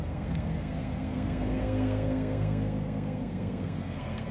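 A motor vehicle engine running, a steady low hum whose pitch rises a little around the middle. A few faint ticks come over it.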